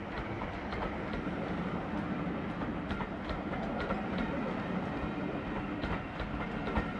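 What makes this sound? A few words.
diesel train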